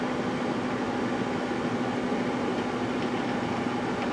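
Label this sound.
microwave oven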